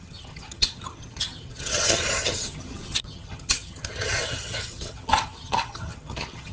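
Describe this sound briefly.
Close-miked eating by hand: fingers mixing and scraping rice and gravy on a steel plate, with frequent clinks and scrapes, and wet chewing of mouthfuls of rice.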